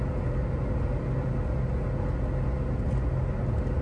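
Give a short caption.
Maruti Suzuki Swift cruising near its top speed, about 150–160 km/h with the engine held near 4,000 rpm, heard from inside the cabin: a loud, steady drone of engine, tyres and wind with a low rumble and a constant hum.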